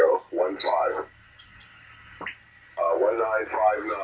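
Voices on a ham radio's single-sideband audio, thin and narrow-sounding, working through a contest exchange. They stop for about two seconds, with a single click in the pause, then start again near the end. A short high beep sounds about a second in.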